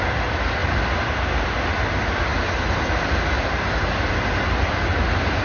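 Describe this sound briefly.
Steady rumble and hiss of distant motorway traffic.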